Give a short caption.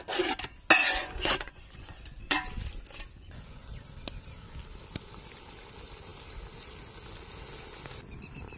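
Chicken pieces sizzling in hot sesame oil in a metal cooking pot.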